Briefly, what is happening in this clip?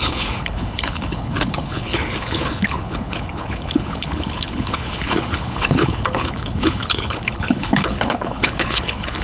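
People eating braised spicy seafood: chewing and mouth sounds, with chopsticks and a ladle clicking against bowls and a steel tray.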